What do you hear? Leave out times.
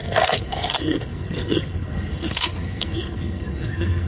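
Crisp pani puri shells crunching as they are eaten: a few short, sharp crunches scattered over a low, steady background hum.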